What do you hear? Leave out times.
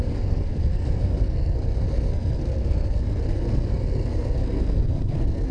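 Ural Tourist sidecar motorcycle's flat-twin engine running on the move, its pitch rising and falling with the throttle.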